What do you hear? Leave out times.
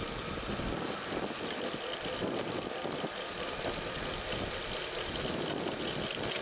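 Wind buffeting the microphone of a camera riding along on a moving bicycle, with steady road and tyre rumble and a faint hum underneath.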